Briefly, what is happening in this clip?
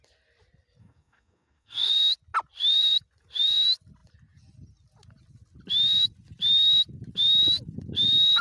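Grey francolins (titar) calling.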